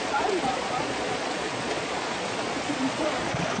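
Steady rush of a forest creek flowing along the trail, with faint voices in the distance early on.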